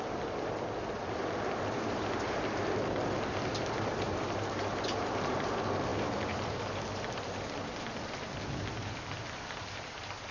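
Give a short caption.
Steady rain with light traffic on wet road.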